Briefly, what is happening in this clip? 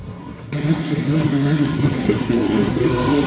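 Sports cars driving out one after another.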